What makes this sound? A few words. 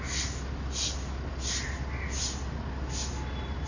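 breathing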